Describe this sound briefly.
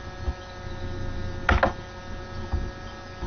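Two quick double clicks of a computer mouse.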